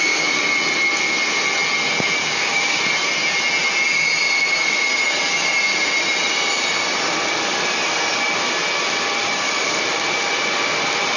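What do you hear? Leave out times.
Steady machinery noise: an even hiss with a constant high-pitched whine, unchanging throughout.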